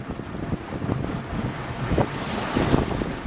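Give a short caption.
Wind buffeting the microphone over the steady rumble of a sport-fishing boat's engine and the sea.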